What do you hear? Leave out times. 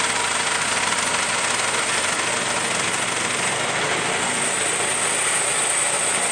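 Timber King 1200 portable band sawmill running steadily under load.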